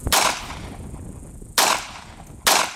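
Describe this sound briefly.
9mm Beretta 92FS pistol firing seven shots.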